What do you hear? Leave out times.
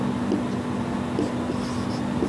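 Marker pen writing on a whiteboard: irregular light taps and faint high scratches as the strokes are drawn, over a steady low room hum.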